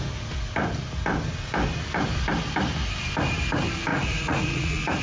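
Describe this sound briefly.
Hammer driving nails through a board wall panel into a wooden frame.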